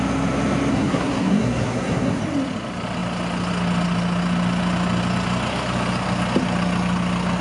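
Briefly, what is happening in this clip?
2010 John Deere 310J backhoe loader's four-cylinder diesel engine idling steadily.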